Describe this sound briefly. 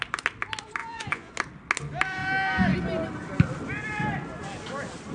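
Men's voices shouting and calling out.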